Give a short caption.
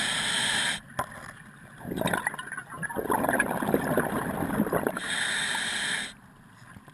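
Scuba diver breathing through a regulator underwater.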